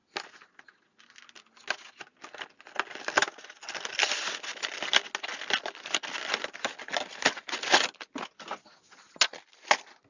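A cardboard toy box being cut and pulled open with a small knife: a busy run of scraping, tearing and crinkling of cardboard and plastic wrapping, with many sharp clicks.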